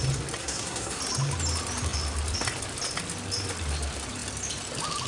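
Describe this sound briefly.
Outdoor village ambience of birds chirping and calling in short, scattered calls, over soft, irregular low thuds of footsteps as someone walks.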